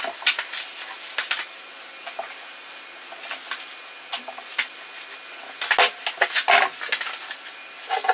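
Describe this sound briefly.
Irregular knocks, clicks and metallic clinks of workshop handling: wooden slats and a wooden slab moved about and steel bar clamps set up, in short clusters with quiet gaps between.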